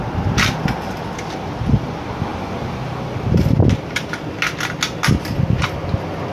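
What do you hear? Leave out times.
Airsoft M1911-pattern pistol drawn from and pushed back into a rigid polymer Fobus paddle holster. Two sharp plastic clicks come early on the draw.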